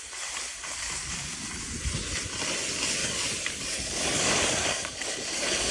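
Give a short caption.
Skis sliding and scraping over packed snow, a hiss that swells and fades several times, with wind buffeting the microphone in low thumps.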